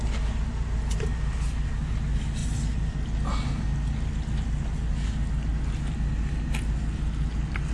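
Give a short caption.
High-pressure drain jetter's engine running steadily, a low even drone, with scattered short clicks over it.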